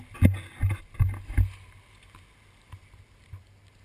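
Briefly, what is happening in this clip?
Water rushing and slapping along a sailboat's hull, picked up by a GoPro held low over the side on a boat hook.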